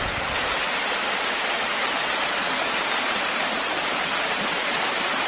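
Vizla river rapids running over dolomite steps at spring high water: a steady, even rush of white water.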